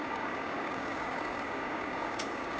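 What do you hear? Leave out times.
Metal lathe running steadily, its motor and gearing giving a steady hum with a whine, while a lathe tool cuts a small turned part.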